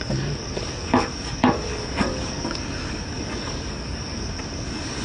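Crickets chirring steadily in the background, with two sharp knocks about half a second apart as the big metal lid of the cooking pot is handled and lifted off.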